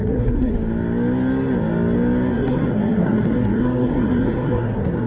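Ferrari 488 Pista's twin-turbo V8 at full throttle, heard from inside the cabin, pulling hard through the gears. The engine note climbs and drops sharply with each of four quick upshifts, about a second apart.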